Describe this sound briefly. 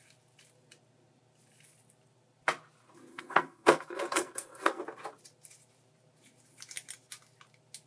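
Plastic handling noise: clicks, taps and crinkling as a clear plastic blister tray and small plastic figure parts are handled.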